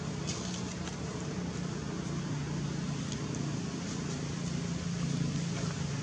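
Steady low hum of a running engine over a constant wash of road-traffic noise, with a few faint short ticks.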